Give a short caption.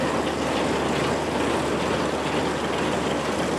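СМ-2 railway snow-removal train running: a loud, steady mechanical din with a low engine hum underneath.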